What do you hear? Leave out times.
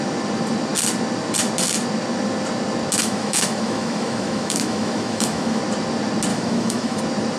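Welding on a steel go-kart frame: irregular crackles and sharp pops over a steady hiss and low hum, the arc sputtering in short spells rather than running in one smooth bead.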